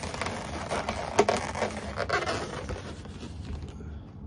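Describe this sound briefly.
Inflated latex twisting balloons squeaking and rubbing under the hands as a twisted balloon sculpture is handled and adjusted, in short irregular scrapes.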